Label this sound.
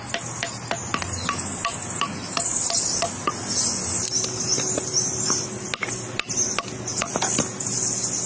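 wood chopping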